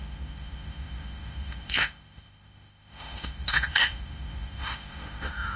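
Two sharp metallic clicks about two seconds apart, the second louder, from a lighter being worked while lighting a tobacco pipe.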